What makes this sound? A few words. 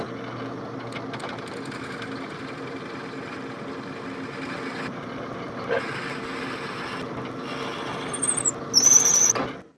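drill press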